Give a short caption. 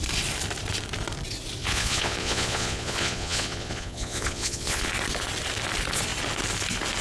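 Hands crushing and crumbling dusty blocks of dyed gym chalk: a dense, irregular crunching crackle with soft powdery crumbling. A few sharp snaps stand out.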